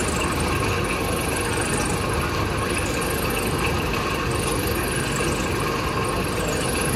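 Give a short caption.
Continuous rotary-drum charcoal carbonization furnace and its discharge screw conveyors running.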